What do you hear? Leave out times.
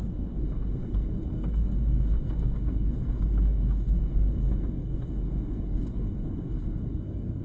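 Airliner cabin noise from a window seat.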